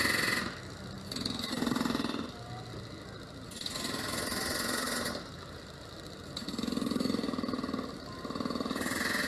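Small-engined track power tool working on the steel rail, its engine revving up in bursts of a second or so about every two seconds, with a hissing grind in each burst.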